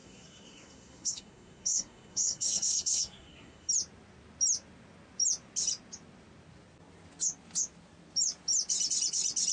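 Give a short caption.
Caged male olive-backed sunbird (sogon) calling.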